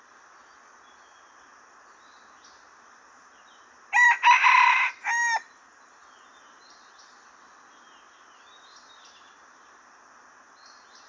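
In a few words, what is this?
rooster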